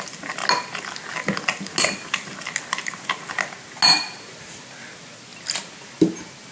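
Stainless steel spoon stirring thick batter in a glass bowl, clinking and scraping against the glass in irregular knocks, the sharpest about three and a half seconds in.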